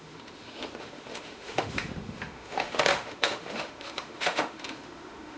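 A run of irregular sharp clicks and crackles from close handling, about a dozen in four seconds, the loudest about three seconds in.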